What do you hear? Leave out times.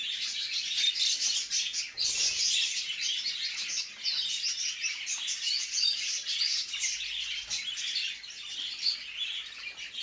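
Several budgerigars chattering and warbling without pause, a fast, high twittering with brief lulls. It is the mating chatter of budgies kept in breeding cages.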